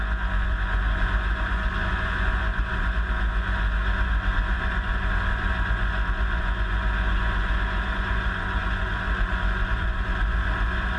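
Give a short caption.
CH7 Kompress ultralight helicopter running steadily in low-level flight: a constant engine and rotor drone, heard up close from a camera on the landing skid.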